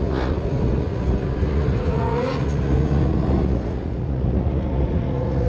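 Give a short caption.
Sport bike engine running under way as heard from the rider's seat, with wind rush.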